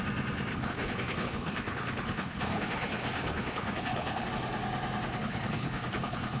Sec., Roosevelt Rd., 大安區 - Construction noise
Construction noise
Zoom H4n
16 June 2011, ~17:00